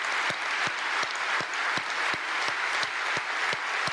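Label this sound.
applause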